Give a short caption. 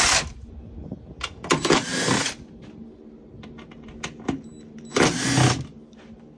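DeWalt cordless drill/driver backing out the screws of an inverter's front cover.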